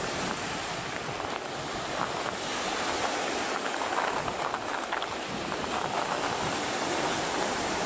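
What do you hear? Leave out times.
Sea surf: choppy waves breaking around rocks and washing onto the shore, a steady rushing wash.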